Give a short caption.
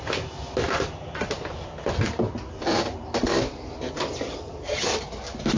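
Handling noise from a handheld camera on the move.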